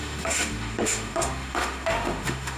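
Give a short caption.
Chef's knife chopping fresh parsley on a wooden cutting board.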